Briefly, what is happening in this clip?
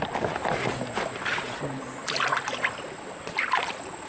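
Rustling and crinkling of a large wet leaf being handled beside shallow running water.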